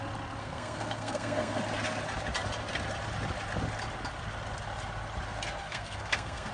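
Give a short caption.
Kubota M6040SU tractor's diesel engine running steadily under load while pulling a disc plough through dry soil, with scattered clicks and knocks.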